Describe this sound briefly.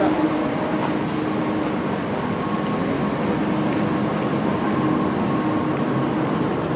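Busy city street ambience: many passers-by talking and walking, over a steady hum of traffic.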